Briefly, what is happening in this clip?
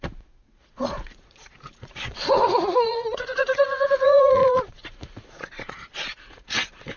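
Dog vocalizing during rough play.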